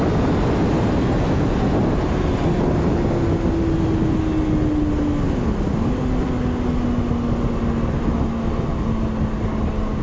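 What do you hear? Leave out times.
Kawasaki sport bike's inline-four engine pulling hard with a rush of wind noise.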